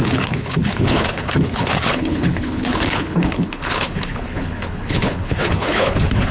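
Irregular clatter and rustle of plastic baskets and plastic bags being handled on a stall table: a string of short knocks and scrapes at uneven intervals.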